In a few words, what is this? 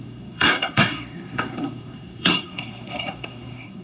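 cutlery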